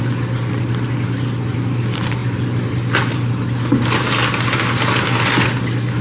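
Crinkling of a plastic plant bag and tissue packing paper as a bagged plant is pulled from a box, mostly in the second half, with a few soft clicks before it. A steady low hum runs underneath.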